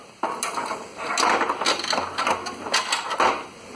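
Hands handling the parts of an opened Apple IIgs, its metal-shielded power supply and plastic case. A quick, uneven run of clicks, knocks and short scrapes starts about half a second in.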